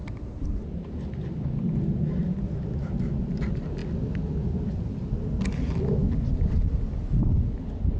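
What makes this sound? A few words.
wind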